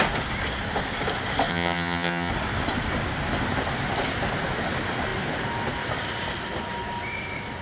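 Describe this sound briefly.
Steam locomotive passing at close range on the track.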